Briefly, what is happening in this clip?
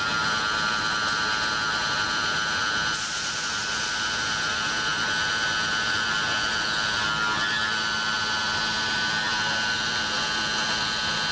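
Spindle of a 5-axis CNC milling machine running at speed while its cutter machines a part: a steady high whine made of several tones at once.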